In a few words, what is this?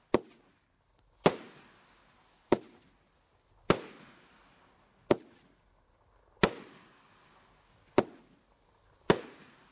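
fireworks cake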